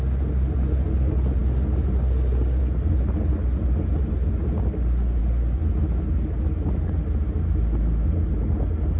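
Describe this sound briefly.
Chevrolet S10 pickup's four-cylinder engine running steadily as the truck drives, with low road noise beneath it.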